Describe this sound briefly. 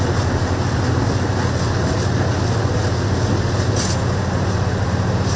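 A steady low hum.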